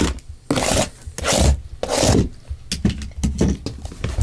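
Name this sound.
cardboard box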